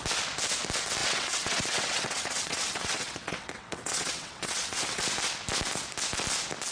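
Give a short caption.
A pack of Category 1 strobe firecrackers ('flitsers') going off on the ground.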